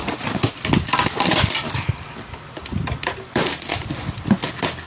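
Cardboard shipping boxes being handled and opened: irregular scraping, rustling and light knocks of the flaps, densest about one and a half seconds in.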